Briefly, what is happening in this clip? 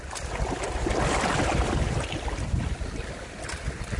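Wind buffeting the microphone over small sea waves washing against the shore.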